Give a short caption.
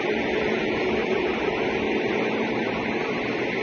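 Air horn of an approaching Indian Railways WAP-7 electric locomotive, sounding two single-pitched blasts over a steady train rumble.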